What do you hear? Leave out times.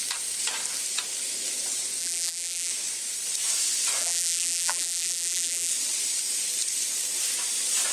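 Oil-marinated pork neck steaks sizzling on the grate of a gas grill preheated to about 300 °C.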